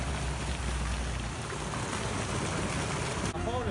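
A steady hiss of falling, splashing water that cuts off abruptly about three and a half seconds in.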